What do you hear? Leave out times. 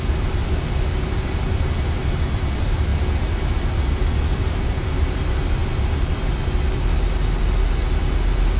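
Steady rushing airflow and deep low rumble on the flight deck of an Airbus A320 in flight on approach, unchanging throughout.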